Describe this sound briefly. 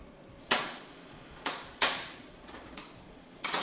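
Four sharp metal clanks, each ringing briefly.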